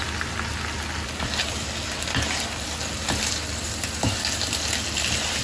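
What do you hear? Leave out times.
Blood sausage and chopped onion sizzling steadily as they fry in butter in a pan, stirred and scraped with a wooden spatula.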